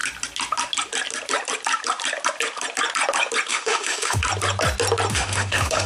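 Fork beating raw eggs in a ceramic bowl: a quick, even run of clinks as the tines strike the bowl, about six a second.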